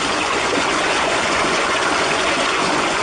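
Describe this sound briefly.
A small stream running over rocks, with splashing that grows louder in stretches as a stainless-steel pot is held in a little cascade to fill it. A few short clicks sound through the water.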